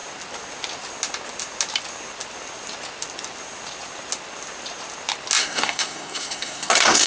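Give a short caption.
Scratchy rubbing and clicking of a polystyrene foam block being handled as a wire rudder shaft is pushed into it and glued.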